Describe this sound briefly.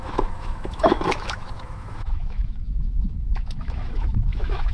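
Water splashing and trickling in irregular strokes.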